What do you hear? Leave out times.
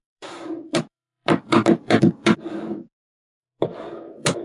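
Small neodymium magnet balls clicking and clacking as strips of them are snapped together and pressed onto a model.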